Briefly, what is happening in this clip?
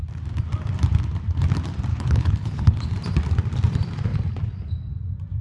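Many basketballs dribbled at once on a sports-hall floor: a dense, irregular run of overlapping bounces, echoing in the large gym.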